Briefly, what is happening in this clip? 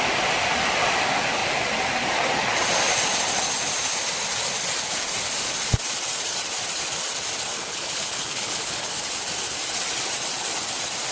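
Horizontal band sawmill running, its blade cutting lengthwise through a large red-heartwood log.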